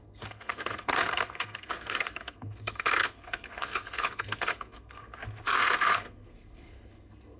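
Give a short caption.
Unboxing handling noise: a cardboard box, a plastic tray and plastic wrapping rustling and sliding, with many small clicks and knocks as the parts of a small electric trimmer are taken out and handled.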